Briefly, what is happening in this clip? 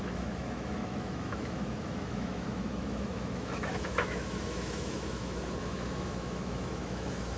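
JCB backhoe loader's diesel engine running steadily while the backhoe arm digs.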